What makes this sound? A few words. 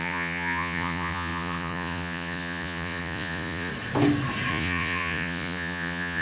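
insect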